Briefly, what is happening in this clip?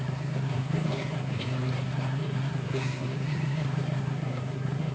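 Toyota 2.2-litre four-cylinder engine, fitted with an open cone air filter and a heat-wrapped exhaust header, idling steadily and loudly.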